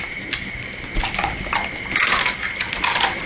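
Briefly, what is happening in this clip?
A dog scuffling and nosing at the ground close to the microphone.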